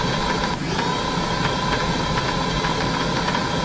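Simulated conveyor belts running in the Factory IO factory simulator: a steady machine hum with a high steady tone and faint irregular ticks. The tone drops out briefly about a second in.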